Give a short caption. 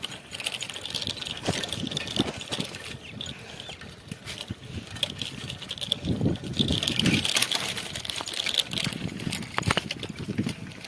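Bicycle ridden over a bumpy dirt track: tyres rolling on loose ground and the bike rattling with many small knocks, with irregular low rumbling gusts from wind on the microphone.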